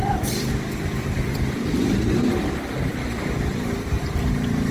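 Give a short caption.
Street ambience: a motor vehicle's engine hums steadily for much of the stretch, with wind buffeting the microphone.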